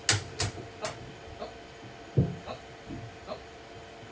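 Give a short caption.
A dog's footsteps on an aluminum jonboat.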